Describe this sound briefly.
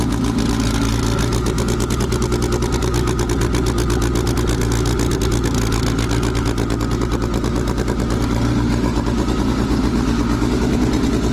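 Homemade 3-liter turbocharged sheet-metal engine running steadily.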